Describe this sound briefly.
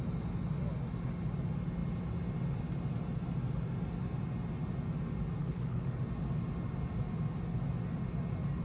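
Cabin noise of a Boeing 717-200 on the ground, its rear-mounted Rolls-Royce BR715 jet engines running with a steady low hum.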